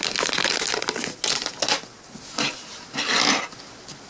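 Plastic minifigure blind bag crinkling as it is handled and rummaged through for a piece: dense crackling for about two seconds, then a couple of short crinkles.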